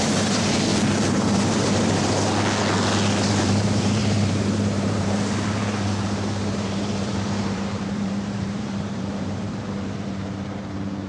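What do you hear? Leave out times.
Sikorsky VH-3D Sea King helicopter running at full power, its rotor beating under a high turbine whine, as it lifts off and climbs away.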